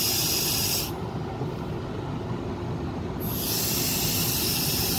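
Pressurized nitrogen hissing out through a hose adapter on an EZ Tee fitting as the ball valve is opened, blasting sludge and water out of a clogged air-conditioner condensate drain line. The hiss cuts off about half a second in and starts again about three seconds in.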